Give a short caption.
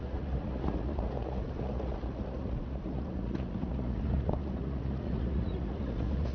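Trail-driving noise of a 2020 Toyota 4Runner TRD Off Road on a rough dirt track: a steady low rumble of engine and tyres with wind hiss on the microphone and scattered small knocks.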